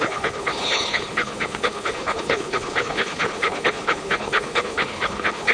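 Nursing mother dog panting rapidly and faintly, about six breaths a second, in an even rhythm.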